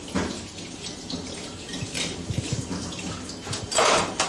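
Kitchen tap running into the sink as dishes are washed, with a few small clinks. About four seconds in there is a single sharp knock.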